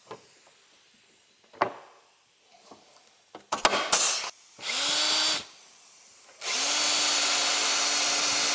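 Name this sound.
drill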